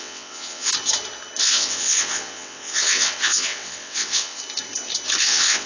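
A foil trading-card pack wrapper crinkling as cards are handled, heard as irregular short crackly rustles about once a second.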